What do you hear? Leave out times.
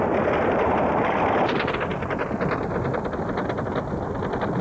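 Wind and road noise of a moving vehicle heard from inside, with wind rushing over the camcorder microphone.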